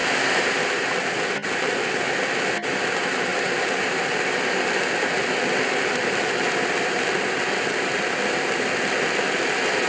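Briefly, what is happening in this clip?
Ground fountain firework spraying sparks with a steady hiss.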